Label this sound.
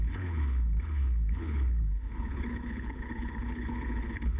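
pit bike engine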